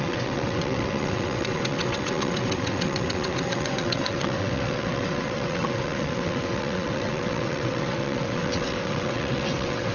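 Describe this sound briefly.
A 600 RPM cordless drill runs steadily at constant speed with a steady motor whine. It is spinning a CB radio's channel-selector shaft continuously to wear-test the rotary encoder.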